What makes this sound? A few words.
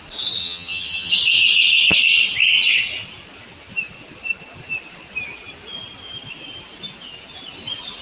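songbird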